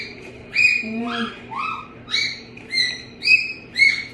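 Bird-like chirping: a short, high, pitched call repeated steadily, roughly every half second.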